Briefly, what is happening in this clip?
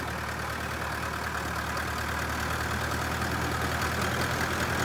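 Mercedes-Benz MB Trac 65/70 tractor's four-cylinder diesel engine running steadily under the work of its snow blower, growing steadily louder as it comes closer.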